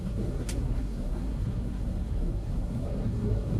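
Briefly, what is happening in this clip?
Pilot boat running at speed: a steady low engine rumble under rushing wake water, with short crackles from spray or wind.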